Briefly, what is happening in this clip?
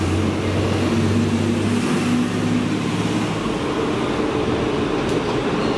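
New Flyer XD40 Xcelsior city bus's diesel engine running steadily at a stop.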